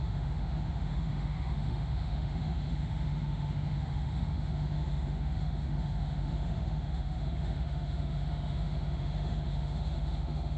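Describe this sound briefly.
Muscle car engines running: a steady, deep engine drone that goes on without a break.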